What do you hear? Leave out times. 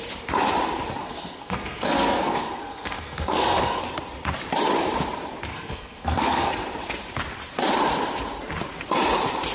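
Tennis ball struck by rackets in a steady rally.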